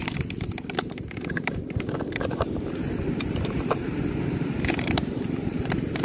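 Steady low rumble with many small clicks and scrapes, as fingers dig into a rock crevice and pull out a sea snail shell.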